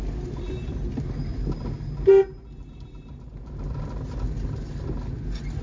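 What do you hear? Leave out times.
Steady low rumble of a moving road vehicle, with short horn-like toots from traffic.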